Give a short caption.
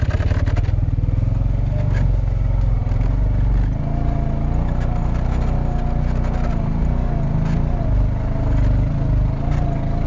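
A vehicle's motor running with a steady low rumble.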